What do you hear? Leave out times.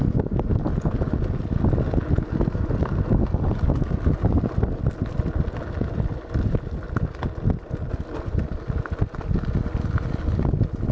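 Wind buffeting the microphone as an E100 Eagle electric scooter rides along a rough dirt trail, with a steady run of knocks and rattles from the bumpy ground.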